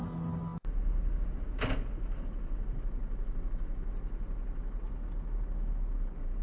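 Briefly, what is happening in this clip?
Dashcam recording from a moving vehicle: a loud, pulsing low rumble of engine and road noise from inside the cab.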